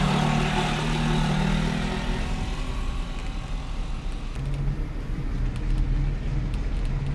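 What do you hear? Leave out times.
Suzuki Jimny Caribian's 1.3-litre four-cylinder engine running steadily under load as the 4x4 crawls through a shallow muddy water obstacle.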